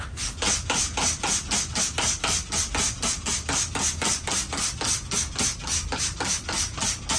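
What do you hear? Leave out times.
Carpet pile being groomed by hand.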